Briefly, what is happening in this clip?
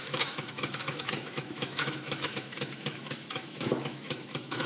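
3D-printed plastic tourbillon clock running, its escapement ticking in a quick, even run of sharp plastic clicks.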